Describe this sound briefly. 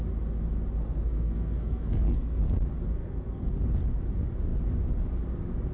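Steady road and engine noise of a car driving at highway speed, heard from inside the cabin with a heavy low rumble.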